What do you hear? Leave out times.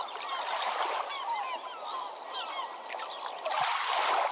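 A flock of birds calling over and over with short rising and falling calls.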